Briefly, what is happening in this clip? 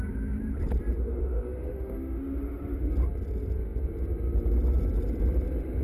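Honda Civic Type R (FD2) 2.0-litre four-cylinder engine heard from inside the cabin, its pitch climbing and dropping back several times as the car is driven hard, over heavy road rumble.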